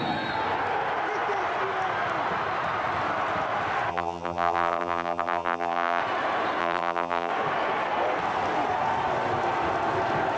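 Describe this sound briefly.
Live basketball game sound: a crowd's voices and shouting fill the gym while a basketball bounces on the hardwood court, with many short knocks from the ball and play.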